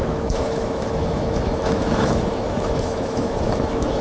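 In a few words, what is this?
frying pan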